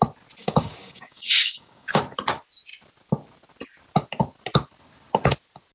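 Stylus tapping and clicking against a tablet screen during handwriting: about a dozen sharp, faint clicks at uneven intervals, with one short breathy hiss about one and a half seconds in.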